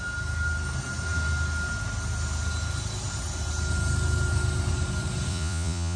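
Diesel-electric freight locomotives, BNSF and Kansas City Southern units, passing close at the head of a stack train. Their engines make a heavy steady rumble, with a steady high whine over it.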